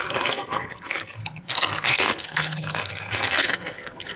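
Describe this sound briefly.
Plastic zip-top gallon bag rustling and crackling as it is squeezed and tipped back and forth by hand, with the lumpy cornstarch-and-vinegar slurry inside squishing. The handling is irregular.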